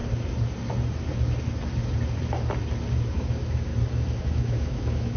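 Steady hiss over a low hum, with a faint knock of a chef's knife cutting pineapple on a wooden cutting board about two seconds in.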